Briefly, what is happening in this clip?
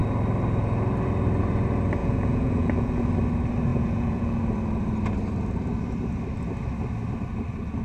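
Touring motorcycle's engine running at road speed, its pitch rising and falling with the throttle.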